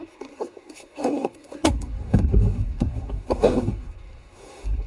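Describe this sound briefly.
A wooden pull-out sofa bed frame with slats being slid out and set up by hand: irregular knocks, clunks and rattles of wood, with heavier thuds in a few stretches as the extension is pulled out, the support legs put in and the cushions flipped down.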